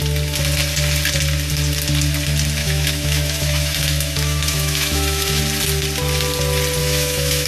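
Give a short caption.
Tofu cubes frying in oil in a non-stick pan, sizzling steadily while being stirred with a silicone spatula.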